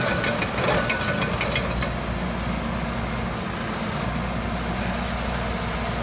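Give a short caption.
Komatsu D37EX crawler dozer's diesel engine running steadily as the machine pushes dirt and rock with its blade.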